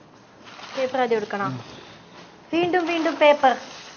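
Two short spoken phrases from a person's voice over a faint crinkling of packing paper and plastic wrap as items are pulled out of a cardboard box.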